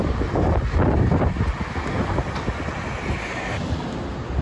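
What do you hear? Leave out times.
Road traffic passing through an intersection, cars swelling past and fading, with wind buffeting the microphone in uneven gusts.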